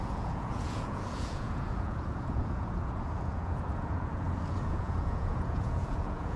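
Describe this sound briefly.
Steady rumble of expressway traffic, a continuous low drone with no distinct events.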